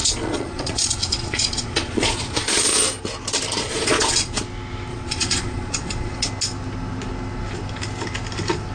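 Small metal screws and nuts clinking and clicking as they are picked from a pile on a wooden floor and handled while a plastic fan is fitted to the drive stack. A longer, louder clatter comes about two and a half seconds in, and the clicks grow sparser after that.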